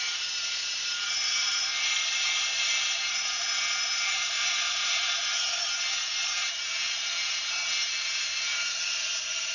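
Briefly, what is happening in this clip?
Metal-cutting band saw blade cutting lengthwise through a steel block, a steady high, hissing cut.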